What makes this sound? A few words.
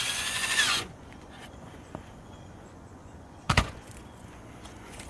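cordless drill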